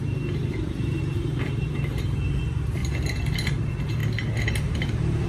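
Scattered metal clinks and small clicks from a heavy steel gear puller being handled, its screw worked up and down, over a low steady rumble.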